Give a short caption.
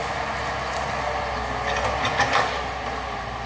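Caterpillar 312B hydraulic excavator's diesel engine and hydraulics running under load, their whine dipping and rising in pitch as the boom swings and digs. A few sharp knocks stand out.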